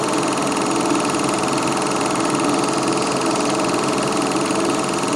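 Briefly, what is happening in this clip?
Steady whirring hum of a film projector running.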